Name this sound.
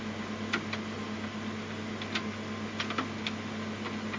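lift mechanism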